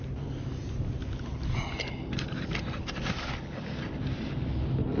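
Steady low rumble of wind buffeting the microphone, with a few light water splashes as a striped bass is held in the river alongside a boat to revive it.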